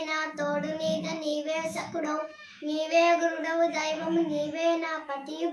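A young girl singing a Telugu devotional verse (padyam) solo, holding long, steady notes with small ornamental turns. She breaks briefly for breath about two seconds in.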